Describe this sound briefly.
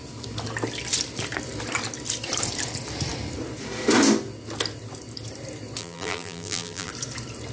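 Hands rinsing and rubbing soaked dried fish in a basin of water, giving light splashing and dripping.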